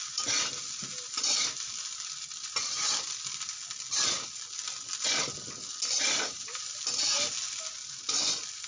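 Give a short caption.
Metal spatula scraping and tossing rice in an aluminium wok while stir-frying fried rice.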